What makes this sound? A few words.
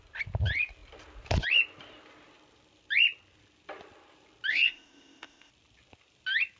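cockatiel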